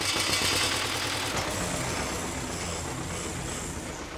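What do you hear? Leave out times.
Farm tractor engine running steadily.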